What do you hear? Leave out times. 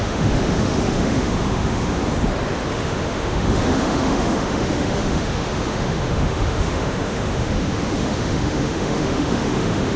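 Steady rushing of a fast mountain creek, an even hiss with no breaks.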